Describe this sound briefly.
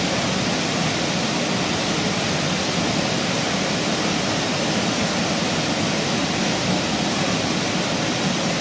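Waterfall plunging into a pool, with the creek running high: a steady, even rush of water.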